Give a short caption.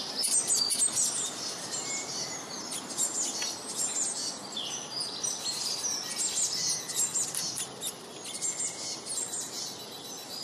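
Small songbirds chirping in quick, high notes over a low, steady background hiss.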